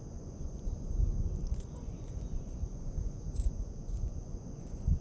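Steady high-pitched insect chorus, over a low rumble on the microphone and a few faint clicks.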